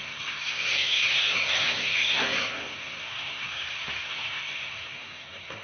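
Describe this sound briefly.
Hands scrubbing shampoo lather into a wet Rottweiler's coat, a loud wet rubbing hiss that comes and goes with the strokes.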